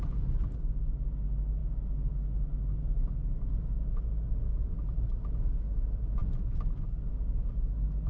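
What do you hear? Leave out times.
Ford Ranger 2.2 four-cylinder turbodiesel running at low speed, heard from inside the cab, with a steady low drone and tyre rumble from the rutted dirt track.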